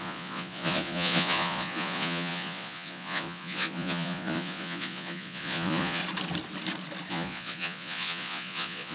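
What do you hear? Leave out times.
Dry grass, twigs and loose soil rustling and crackling under hands, with many small sharp clicks, as a small steel spring rat trap is set and bedded in at a burrow mouth.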